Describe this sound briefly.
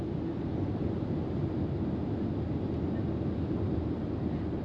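Steady roar of a Boeing 737-900's CFM56 jet engines and airflow, heard inside the passenger cabin during the climb after takeoff.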